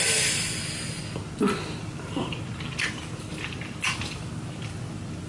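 Mouth sounds of eating a grilled chicken foot: a soft hiss at the start, then three short, sharp bites or crunches about a second apart.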